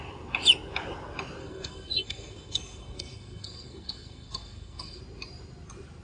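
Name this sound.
clicks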